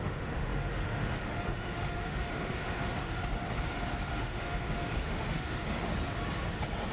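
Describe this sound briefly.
Train of SBB EuroCity passenger coaches rolling past at low speed, with the steady rumble and rapid clatter of steel wheels on the track.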